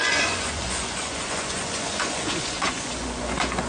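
Iron tyre being worked onto a wooden cart wheel: a short hissing, ringing scrape at the start, then three sharp metal knocks a little under a second apart, while water is poured over the rim.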